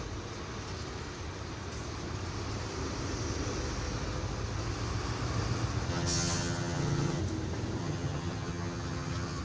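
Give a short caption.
Truck engine running with road noise, heard from inside the cab while moving slowly in stop-and-go traffic.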